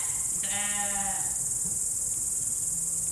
Seliste crickets and sheep
local sheep calling among the evening crickets